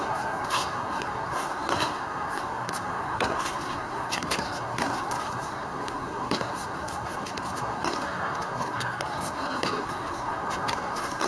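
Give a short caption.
Tennis racket strikes on a ball in a steady rally on a hard court.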